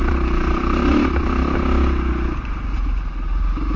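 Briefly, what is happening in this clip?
Honda CRF450R's single-cylinder four-stroke engine running under way on a dirt trail, the revs rising and falling as the throttle opens and closes.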